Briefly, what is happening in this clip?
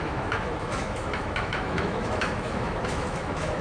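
Chalk writing on a chalkboard: a run of short, irregular taps and scratches as words are written, over steady low room noise.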